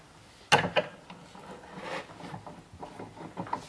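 Two sharp knocks a little under a second in, followed by faint scattered clicks and handling noise.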